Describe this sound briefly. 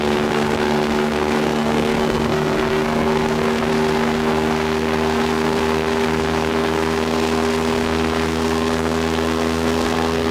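CFMOTO 450SR's parallel-twin engine running under way at road speed.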